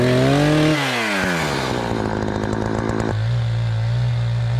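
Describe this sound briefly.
Two-stroke chainsaw bucking dry ponderosa pine logs at full throttle, its engine pitch sagging and recovering as the chain bites. It drops back to idle a few times between cuts and revs up again.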